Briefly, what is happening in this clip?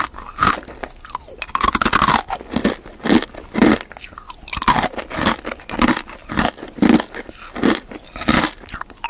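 A person chewing crunchy candy, a dense, continuous run of crisp crunches and bites, with a few louder crunches here and there.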